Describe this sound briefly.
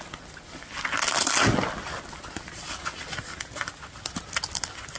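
Nylon tent fabric rustling and crinkling in short, irregular bursts as the flap around a hot tent's stove jack is handled and worked open.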